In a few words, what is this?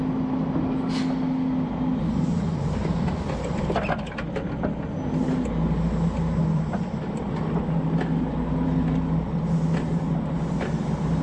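truck engine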